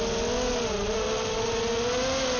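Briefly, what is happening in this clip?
Brushless motors and props of a ZMR250 racing quadcopter whining close up, from its onboard camera, the pitch rising and dipping continually as the throttle changes, over a rough rumble of wind.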